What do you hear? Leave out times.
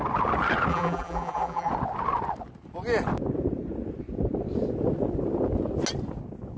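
Wind on the microphone and indistinct voices.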